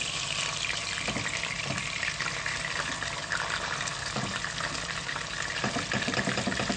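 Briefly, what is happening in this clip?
Lean minced beef sizzling and crackling in hot oil and its own released juices in a pot, stirred with a plastic spoon.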